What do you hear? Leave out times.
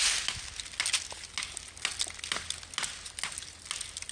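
Servco credit-card axe, its flat steel blade zip-tied to a softwood stick handle, chopping into a thin standing tree.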